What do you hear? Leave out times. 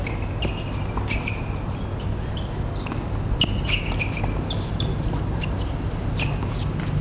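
Tennis racquet strikes and ball bounces during a rally on a hard court, with many short high chirps scattered throughout and a steady low rumble underneath.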